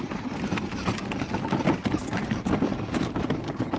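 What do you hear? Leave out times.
Children's battery-powered ride-on toy motorcycle rolling over a gravelly dirt road: its plastic wheels crunching and the toy body rattling, with many small clicks throughout.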